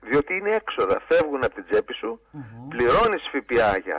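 Speech only: talk from a radio interview broadcast in Greek.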